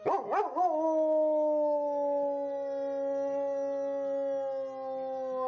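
German shepherd dog howling: a short wavering rise about half a second in, then one long howl that slowly falls in pitch.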